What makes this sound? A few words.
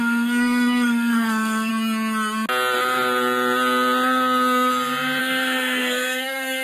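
rotary tool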